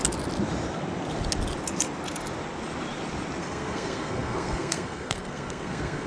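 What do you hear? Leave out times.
Steady surf and wind noise, with a few small metallic clicks and clinks as pliers work a hook out of a fish's mouth.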